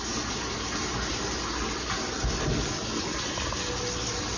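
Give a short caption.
Kitchen faucet running water into the sink with a steady hiss while the plumbing under the sink is checked for leaks.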